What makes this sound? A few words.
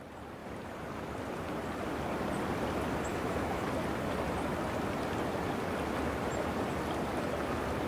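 stream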